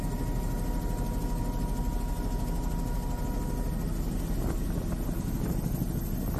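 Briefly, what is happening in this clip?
Helicopter in flight: steady rotor and engine noise heard from the open, doors-off cabin, with wind rushing over the microphone.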